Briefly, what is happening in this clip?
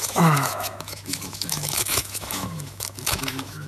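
Masking tape being peeled and torn off a small cardboard box, in a run of irregular short rips and crinkles.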